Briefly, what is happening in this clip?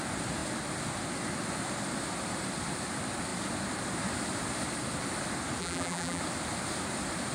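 Steady rush of whitewater from a river standing wave, loud and unbroken.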